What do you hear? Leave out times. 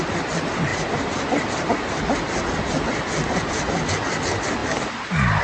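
Red-handled hand saw cutting through a small log in steady back-and-forth strokes, the teeth rasping on the wood.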